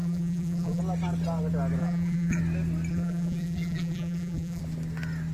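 A steady low mechanical hum, the loudest sound throughout, with brief voice-like calls at about a half to one and a half seconds in.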